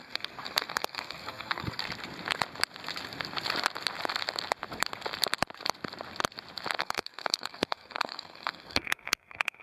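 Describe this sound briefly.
Heavy rain from a hailstorm pouring down, with many sharp taps of impacts striking close to the microphone.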